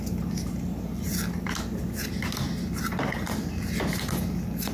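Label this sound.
trading cards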